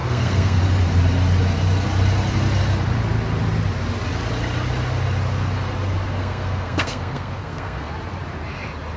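Street traffic: a motor vehicle's low engine rumble swells about half a second in and slowly fades over the next several seconds. A sharp click sounds near the end.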